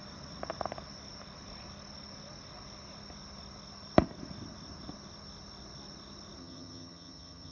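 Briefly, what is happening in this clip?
Distant fireworks shells bursting.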